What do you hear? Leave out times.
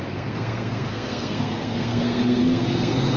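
A motor vehicle passing by.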